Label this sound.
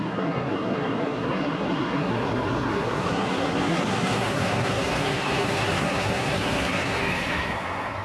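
bullet train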